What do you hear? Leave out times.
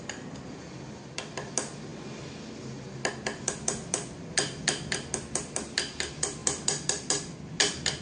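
Wire balloon whisk clinking against the side of a mixing bowl as chocolate cake batter is beaten: a few scattered clicks.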